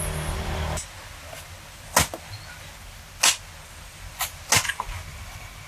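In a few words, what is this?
knocks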